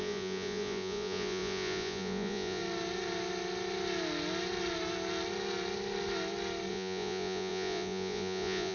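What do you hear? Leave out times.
FPV racing quadcopter's electric motors and propellers whining steadily, the pitch wavering slightly as the throttle changes.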